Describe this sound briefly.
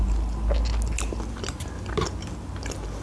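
A person chewing a mouthful of food close to the microphone, with a handful of sharp wet mouth clicks and smacks.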